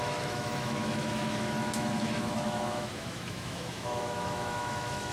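Horn of a departing ACE commuter train sounding two long blasts: the first lasts about three seconds, then after a short break the second sounds for about two seconds.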